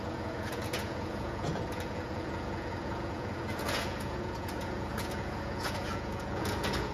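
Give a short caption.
Portable line boring machine running, its boring bar turning in the worn attachment bore and taking a light cut.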